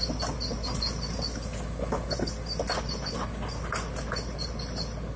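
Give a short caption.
Sumitomo SH210 crawler excavator travelling on its tracks: the diesel engine runs steadily under rhythmic high squeaking from the track links and rollers, with occasional sharp clanks.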